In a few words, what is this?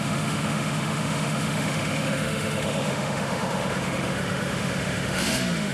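diesel engine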